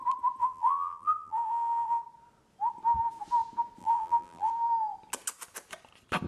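A person whistling a warbling tone, held steady with a brief upward slide and short breaks, to get a puppy's attention. Near the end comes a quick run of sharp clicks.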